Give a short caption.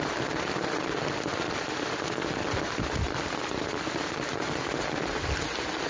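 Steady rain falling, with occasional louder individual drops close by.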